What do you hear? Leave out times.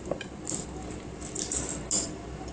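Fingers picking through and pulling a piece of chicken curry off a plate: scattered soft clicks and squelches.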